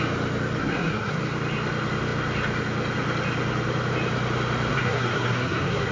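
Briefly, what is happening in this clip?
Fishing boat's engine running steadily: a constant low drone with an even hiss over it.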